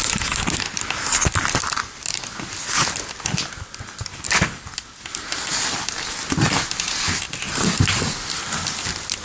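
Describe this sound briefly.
Close handling noise: a wicker basket rubbing and creaking against the microphone, a crinkly rustle full of small clicks and crackles that swells and fades as it is moved.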